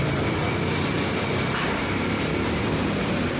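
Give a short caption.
Steady mechanical hum under an even hiss.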